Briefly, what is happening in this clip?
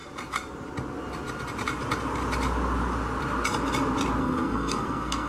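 Hand deburring of a freshly drilled valve hole in a pressure-cooker lid: rough scraping of a tool on metal, broken by many sharp clicks and knocks of metal against metal and the workbench.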